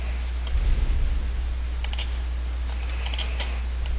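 Computer mouse clicks, a few at a time with a quick cluster near the end, over a steady low hum.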